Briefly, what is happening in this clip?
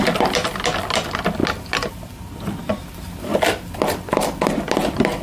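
Wire whisk beating a soft cream-cheese filling in a glass bowl.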